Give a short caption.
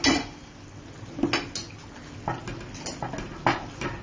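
A cooking utensil knocking and scraping against a metal pot as okra is dropped into a simmering chicken curry and stirred, in a string of sharp clinks.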